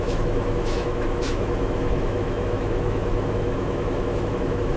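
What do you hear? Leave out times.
Steady machine hum.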